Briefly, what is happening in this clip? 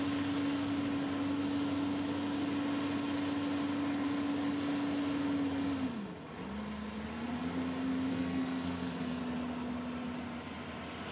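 LiuGong wheel loader's diesel engine running hard as the machine works a pile, holding a steady high drone.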